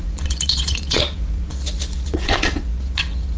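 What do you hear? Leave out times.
A run of close-miked cooking sounds.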